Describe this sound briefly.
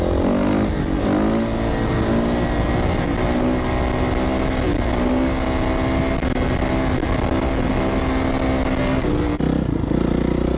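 Kawasaki KX450F (2018) single-cylinder four-stroke dirt bike engine under throttle during a wheelie. Its pitch climbs and drops several times as it revs and shifts gears.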